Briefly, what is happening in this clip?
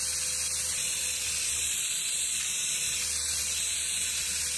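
Toy RC mini helicopter's small electric motor and spinning rotor, a steady high whir with hiss.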